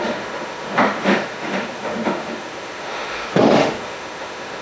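Metal door handle hardware being worked off a fiberglass door: a few light clicks and knocks, then one loud clunk about three and a half seconds in.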